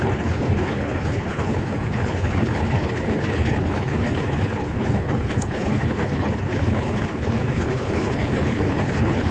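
Thin sea ice, about half an inch thick, breaking, crackling and grinding along a small boat's hull as the boat plows through it, over the boat's engine. A loud, steady, rattling noise.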